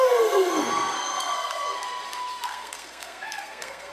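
Crowd cheering and whooping: a long "woo" falling in pitch over the first second, then shorter whoops and scattered claps, fading toward the end.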